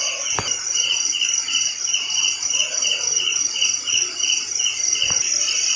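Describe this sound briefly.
Crickets chirping, faint: several insects at different pitches, each keeping an even, pulsing rhythm without a break.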